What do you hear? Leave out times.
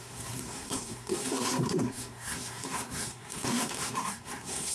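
Cardboard box flaps being rubbed, scraped and torn at irregular moments as a baby paws at them and pulls the packing tape off.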